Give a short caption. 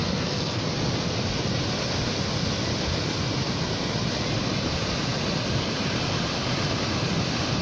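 Steady rushing noise of a muddy flash flood flowing down a dry valley channel, mixed with gusty wind buffeting the microphone.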